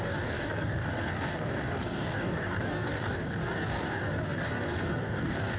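Electric guitar played through an effects pedalboard, heavily distorted into a loud, steady wall of noisy sound with a faint pulsing in its upper range.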